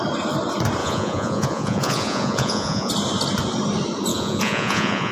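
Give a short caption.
A basketball bounces now and then on the hardwood court of a large, echoing gym, with voices chattering.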